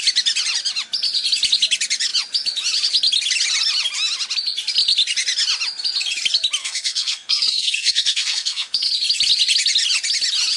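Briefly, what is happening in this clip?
Lure recording of a flock of whistling ducks (belibis) calling: a dense, continuous chatter of many short, high whistles, with a few brief dropouts.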